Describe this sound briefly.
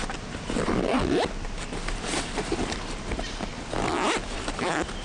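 Zippers on a nylon Sabra Gear Partner Pack being pulled open.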